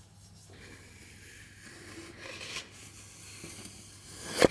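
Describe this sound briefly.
Rubbing strokes by hand on a wooden workpiece.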